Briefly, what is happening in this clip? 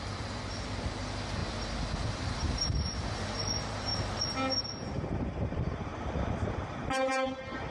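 Diesel High Speed Train power car approaching, its engine rumble slowly growing louder.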